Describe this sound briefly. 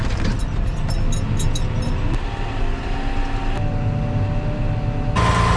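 A tractor's diesel engine running steadily under load while winching a stuck recovery truck out of deep mud.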